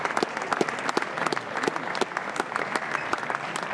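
Spectators applauding with a steady patter of handclaps, greeting the end of a table tennis match.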